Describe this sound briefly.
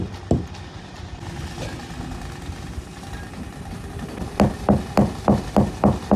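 Wooden mallet tapping wooden plugs into the counterbored screw holes of a wooden boat's nameboard trim.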